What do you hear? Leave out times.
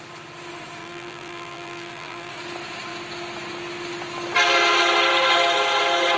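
Union Pacific SD70M diesel locomotive approaching and passing, sounding its multi-chime horn the whole way.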